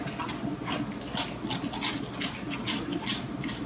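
A dog chewing crackers, with faint, crisp crunches coming irregularly a few times a second.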